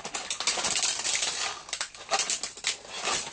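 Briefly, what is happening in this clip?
Cardboard box being handled close to the microphone.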